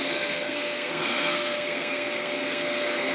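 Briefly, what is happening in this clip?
Vacuum cleaner running steadily with a constant whine, its hose nozzle pushed into a stingless-bee hive box to suck out invading lemon robber bees.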